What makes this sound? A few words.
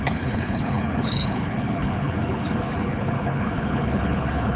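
ambient noise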